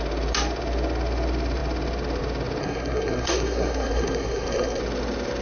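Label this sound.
sound effects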